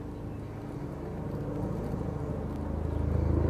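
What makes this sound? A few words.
engine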